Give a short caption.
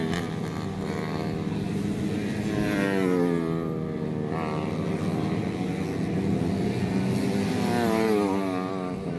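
Four-stroke racing motorcycle engines revving, their pitch rising and falling again and again, with several loud peaks.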